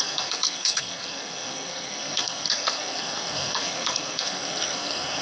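Keystrokes on a computer keyboard, typed in three short runs with pauses between them.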